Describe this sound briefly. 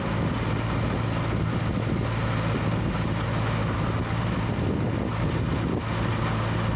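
Self-propelled tomato harvester running steadily, its engine and conveyors making a constant mechanical din.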